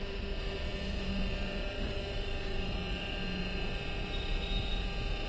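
Hydraulic power pack's electric motor and pump running steadily, a hum made of several steady tones, with one sharp click near the end.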